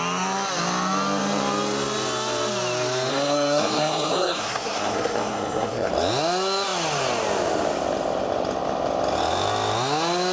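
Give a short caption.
Gasoline chainsaw cutting into a standing tree trunk, running at high revs.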